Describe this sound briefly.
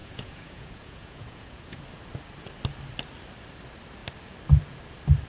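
Football being struck and caught during goalkeeper training: a scattering of sharp, distant thuds.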